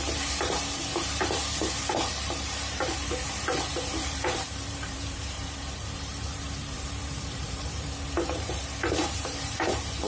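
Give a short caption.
Tomatoes and meat sizzling in an open pressure cooker while a wooden spatula stirs them, clacking and scraping against the pot.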